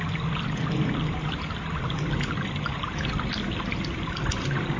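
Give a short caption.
Shallow stream running steadily over rocks, with a few sharp splashes and clicks from a hand and sandaled feet moving in the water.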